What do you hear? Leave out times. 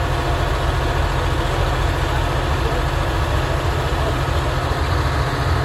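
Diesel locomotives idling with a steady low rumble.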